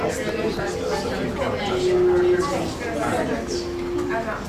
Boone, NC, USA - Edwin Duncan Classroom 200
Teacher and Students talking before Social Work class.